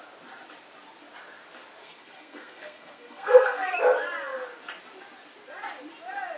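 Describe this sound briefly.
A small dog yipping and whining.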